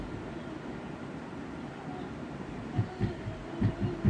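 Steady low room noise with a few soft, low thumps about three seconds in and again near the end.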